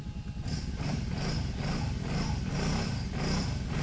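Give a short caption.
Lifted Suzuki ATV's engine running hard under throttle, half-submerged in a deep mud hole, with the revs surging up and down.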